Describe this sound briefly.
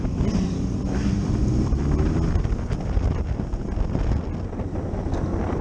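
Sport motorcycle engine heard from the rider's own bike, its revs rising and falling again and again through the gears over wind and road noise.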